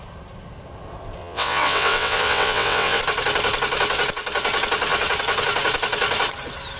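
2008 Nissan Quest's 3.5-litre V6 cranking on the starter for about five seconds with a rapid, even pulsing, then stopping abruptly without catching. It is a crank-no-start: the fuel tank is empty.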